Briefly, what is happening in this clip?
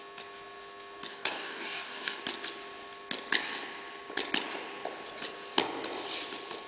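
Juggling balls slapping into the hands as they are caught and thrown.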